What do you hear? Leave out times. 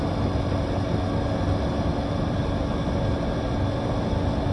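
Cyclematic CTL-618EVS variable-speed toolroom lathe running with its spindle turning at about 1,800 to 2,000 rpm: a steady mechanical hum with a constant tone.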